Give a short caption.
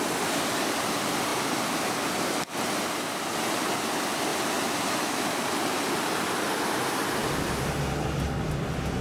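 Floodwater rushing and pouring across a street: a steady noise of running water.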